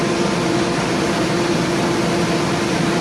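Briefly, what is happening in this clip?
Alternator and starter test stand running: a steady whirr of motor and fan with one constant humming tone.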